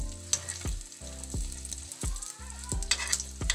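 Egg frying and sizzling in a metal wok over a gas flame, with a metal spoon scraping and pushing it around the pan.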